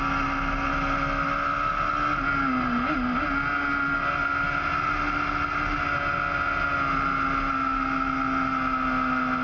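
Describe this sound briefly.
BMW S1000RR inline-four engine heard onboard at high revs, with wind rush.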